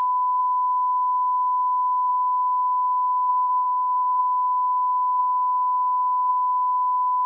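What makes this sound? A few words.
test tone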